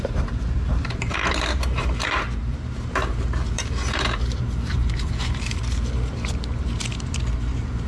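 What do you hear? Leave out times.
Scraping and small metallic clinks of a tool working old paint off antique mortise-lock hardware, in scattered strokes with louder bursts now and then, over a steady low hum.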